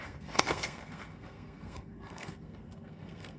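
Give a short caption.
Paper pages of a spiral-bound printed workbook being turned by hand: faint rustling.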